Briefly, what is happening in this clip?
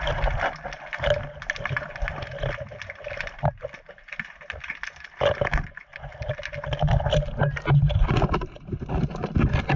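Underwater sound picked up by a GoPro in its housing while freediving: a muffled water rush with scattered clicks and knocks.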